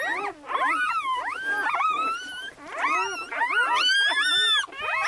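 A litter of day-old puppies crying and squealing: many overlapping high-pitched calls that rise and fall, with short lulls about a half and two and a half seconds in. Near the end one pup gives a long, loud, held cry.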